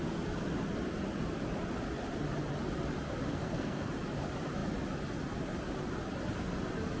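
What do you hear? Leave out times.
Alibek waterfall's falling water, a loud, steady rush with no breaks.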